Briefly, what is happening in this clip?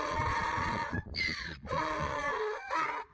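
Donkey braying.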